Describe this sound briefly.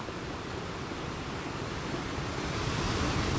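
Ocean surf breaking and washing on a beach, a steady rush of water that swells and ebbs.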